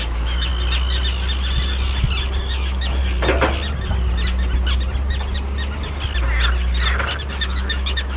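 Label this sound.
tern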